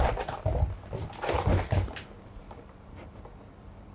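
Dog moving about on a wooden floor: a few soft taps and scuffs in the first two seconds, then near silence.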